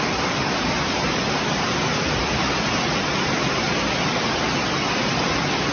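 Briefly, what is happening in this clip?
A steady, even hiss that does not change, with no distinct sounds standing out in it.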